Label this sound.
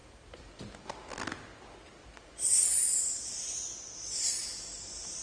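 human hissing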